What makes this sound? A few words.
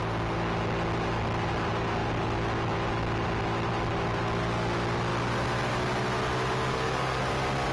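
motorcycle engine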